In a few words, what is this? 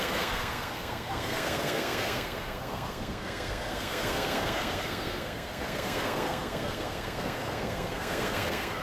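waves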